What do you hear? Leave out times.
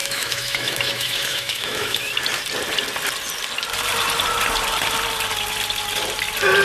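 Meat frying in a pan: a steady crackling sizzle full of quick pops.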